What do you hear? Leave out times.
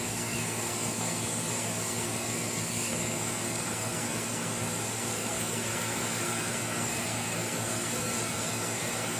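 Steady mechanical hum with several constant tones over a even hiss, not changing in pitch or level.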